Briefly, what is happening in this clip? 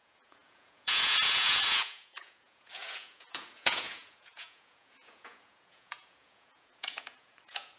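Ratchet and hand tools clicking and clanking on the bolts of a Ford Duratec 2.3 four-cylinder engine's timing chain.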